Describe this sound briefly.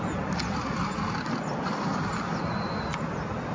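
Sendai Subway Tozai Line linear-motor train running out of the station with a steady low rumble.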